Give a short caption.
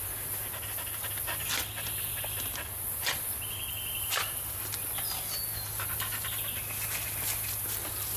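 Scattered knocks and clunks as native stingless bee hive boxes are handled and shifted, over a steady high-pitched insect chorus.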